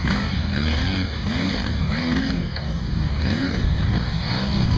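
Off-road sandrail's engine revving up and down over and over as it drives across the dirt humps, over a steady low rumble.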